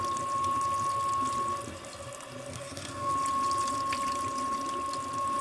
domestic sound. I discovered that when a stream of water from the faucet hits the bottom of my tea brewer on a certain angle, it makes a nice, gentle whistling sound. (roland r-07)
Poznań, Poland, January 2019